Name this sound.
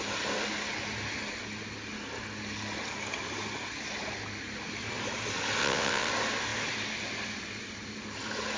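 waves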